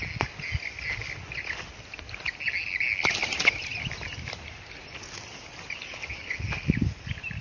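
Steady high chirping from small wild animals in the background, with a few light clicks and a short rustle about three seconds in as a small fish is handled and unhooked.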